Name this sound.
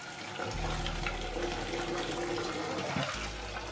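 water tap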